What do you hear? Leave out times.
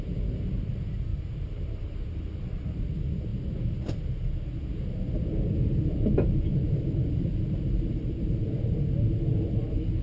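Steady low rumble.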